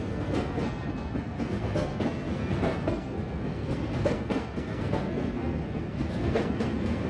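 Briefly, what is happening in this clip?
Passenger coaches of an express train rolling past close by, wheels clattering over rail joints in a rapid, uneven clickety-clack over a steady rumble. The coaches are LHB AC coaches.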